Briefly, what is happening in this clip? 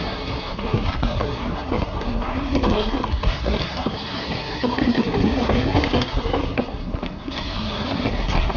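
Mountain bike descending a loose dirt singletrack at speed. The tyres make a continuous rumble on the dirt, with frequent knocks and rattles from the bike over bumps and roots.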